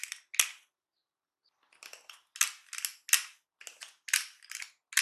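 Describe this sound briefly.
Spring-loaded metal batter scoop clicking and scraping as muffin batter is released into paper muffin cases, in two runs of quick, crisp clicks with a pause between.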